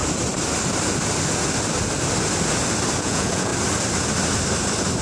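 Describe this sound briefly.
Steady, loud rush of wind on the microphone and sea water churning past a moving boat, with its wake foaming behind.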